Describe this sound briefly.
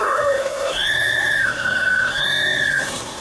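Several four-week-old kittens mewing over and over in high-pitched, arching cries that often overlap.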